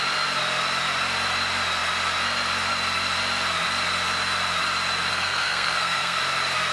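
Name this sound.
motorcycle engine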